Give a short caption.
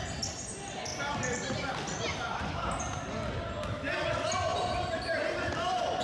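A basketball being dribbled on a hardwood gym floor, repeated bounces echoing in a large hall.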